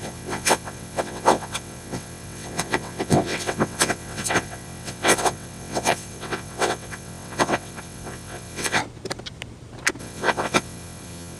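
Small metal parts (cylindrical magnets, a metal rod and a small metal cup) being picked up and set down on a plywood workbench: irregular light clicks and taps, with one sharper click about three quarters of the way through.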